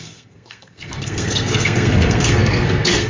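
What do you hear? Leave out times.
Tap water running into a stainless steel bowl as hands rub and rinse raw beef tripe and offal under it. It comes in three short stretches with silent breaks between them.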